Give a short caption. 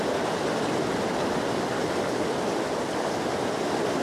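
Floodwater of the swollen Ping River rushing at the weir.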